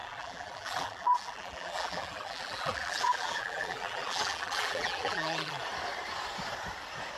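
RC buggies racing on a dirt track: a steady whir of motors and tyres with scattered knocks. Two short high beeps sound, about a second in and again two seconds later.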